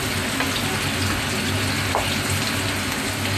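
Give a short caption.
Pork spareribs sizzling in a thick dark sauce in a nonstick frying pan while being stirred with a wooden spatula. A few sharp clicks stand out.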